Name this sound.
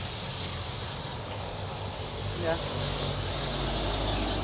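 road traffic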